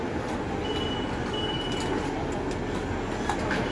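A train running in the station: a steady rumble with a thin, high whine that comes and goes several times.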